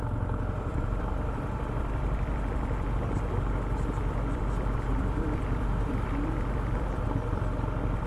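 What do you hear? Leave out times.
Single-engine light aircraft's piston engine and propeller running at taxi power, a steady drone with a strong low hum.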